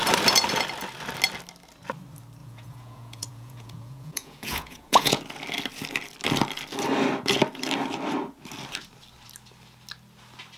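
Granola clusters poured from a bag rattle into a bowl, then a spoon stirs and scrapes them through yogurt, with sharp clicks against the bowl.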